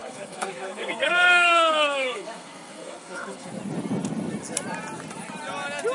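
A person's long drawn-out shouted call, one loud vowel falling in pitch, starting about a second in; a second, shorter shout comes at the very end.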